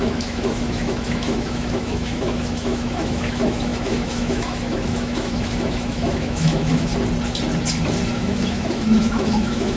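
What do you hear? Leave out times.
Monsoon rain falling steadily, with many small drops ticking and splashing, over a steady low hum.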